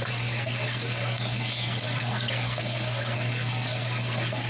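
Steady background room noise: a constant low hum with an even hiss over it, and a couple of faint clicks near the start.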